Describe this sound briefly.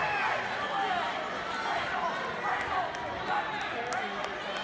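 Spectators in a gym shouting and cheering over one another throughout.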